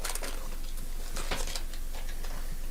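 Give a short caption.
Plastic and foil wrapping on a sealed trading-card box and pack being torn and crinkled by gloved hands. Faint crackling runs throughout.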